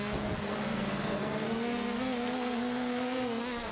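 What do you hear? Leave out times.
DJI Phantom 1 quadcopter's motors and propellers whining close to the drone-mounted camera, over heavy wind rush, with the pitch wavering up and down as it manoeuvres.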